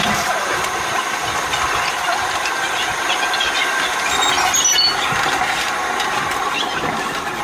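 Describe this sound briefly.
Train running through station points, heard from the front cab: rapid clicking and rattling of the wheels over switches and rail joints.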